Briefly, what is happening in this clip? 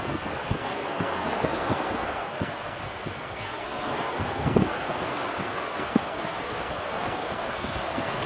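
Small waves washing onto a sandy shore, a steady hiss of surf.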